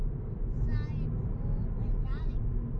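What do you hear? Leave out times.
Steady low road rumble inside a moving car's cabin, with short snatches of voices talking over it.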